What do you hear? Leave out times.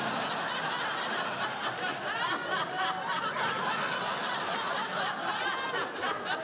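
A studio audience laughing, many overlapping voices keeping up a continuous wave of laughter.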